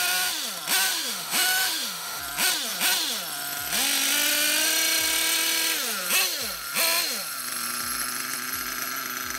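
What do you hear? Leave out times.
1/8-scale nitro RC buggy's small glow-fuel engine running at a steady high idle.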